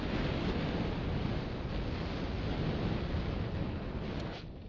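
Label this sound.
wind noise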